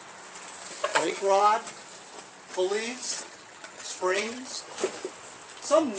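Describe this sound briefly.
A person's voice making about six short wordless sounds, with a few sharp knocks in between.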